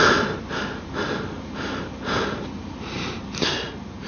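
A person panting, short quick breaths about two a second that slowly fade.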